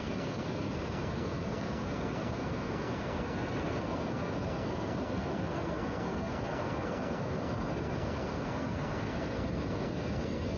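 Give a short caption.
Ocean surf breaking and washing up the beach in a steady rush.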